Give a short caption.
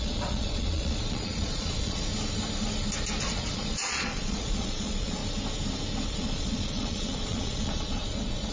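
An FDM 3D printer running mid-print in PETG: a steady hiss and hum from its fans and motors.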